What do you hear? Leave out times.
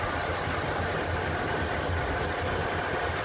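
1966 Cadillac DeVille's 429 cubic-inch V8 idling steadily, heard close over the open engine bay.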